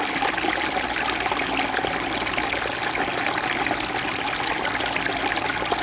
Lasocin, Pieszyce, Polska - water flow near street, resonance
a little stream coming down from the mountains, flowing along the street. A specific resonance is audible under dense vegetation, but suddenly stops.
(Sony PCM D50)
powiat dzierżoniowski, dolnośląskie, RP, 29 September 2019, 13:10